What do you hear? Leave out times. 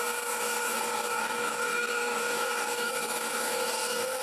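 Grizzly wood lathe spinning an aromatic cedar blank on a faceplate while a turning tool cuts into it: a steady machine hum with a hiss.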